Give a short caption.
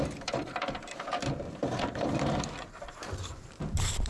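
Wire cutters snipping through the wiring on a clothes dryer's control panel, with irregular clicks, knocks and rattles as the wires and the sheet-metal panel are handled.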